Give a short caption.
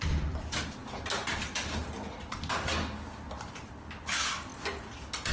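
Steel plastering knife scraping in a string of short strokes, about eight, cutting back a nearly set plaster patch on a ceiling and being scraped clean on a plasterer's hawk.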